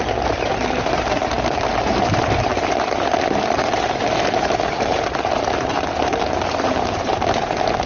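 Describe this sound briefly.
Rainwater being scooped from a metal pan with a steel cup and poured into plastic bottles, heard as a steady splashing liquid noise.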